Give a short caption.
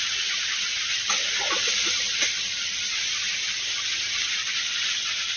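Wet ginger, tomato and green chilli paste sizzling in hot mustard oil in a kadai as it is fried and stirred with a spatula.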